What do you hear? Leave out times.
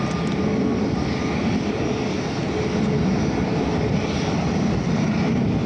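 Steady jet aircraft engine noise at an airport: a broad rumble with a faint steady whine over it.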